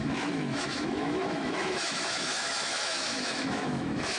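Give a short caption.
Ducati 899 Panigale's 898 cc Superquadro twin running through an Austin Racing aftermarket exhaust, with the bike standing still.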